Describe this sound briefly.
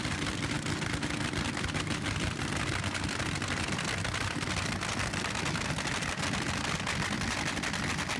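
Supercharged nitromethane-burning AA/Fuel Altered drag-race engines running steadily at idle.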